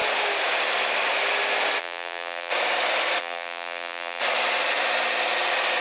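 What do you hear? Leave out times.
John Deere 4440 tractor's turbocharged six-cylinder diesel running hard at full throttle, dragging a weight-transfer pulling sled down the dirt track.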